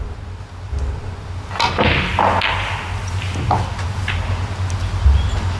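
Snooker balls clicking: the tip strikes the cue ball and balls knock against each other, several sharp clicks spread over about three seconds, starting nearly two seconds in, from a televised match.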